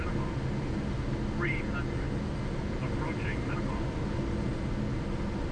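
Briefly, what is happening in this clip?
Steady cockpit noise of a Gulfstream G650 on final approach: airflow and engine noise with a constant low hum, unchanging in loudness. A few brief, faint voice sounds come through it.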